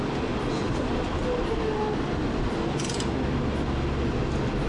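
A steady low rumble of shop noise, with two short metallic clicks about three seconds apart as a wrench turns a seal-puller screw into a transmission shift shaft seal.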